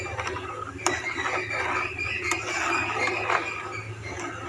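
A spoon stirring and scraping pulao in a cooking pot, repeated scrapes and small knocks against the pot, keeping the rice and cracked wheat from sticking to the bottom and burning.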